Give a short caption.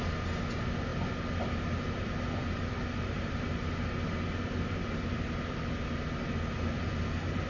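Heavy excavator's diesel engine running steadily with a deep hum, with a few knocks and clatters from the machine at work.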